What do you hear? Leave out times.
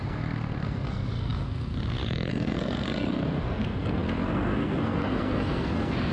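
Motocross bike's engine heard from on board at race pace, its revs rising and falling over and over as the rider accelerates and backs off through the track's sections.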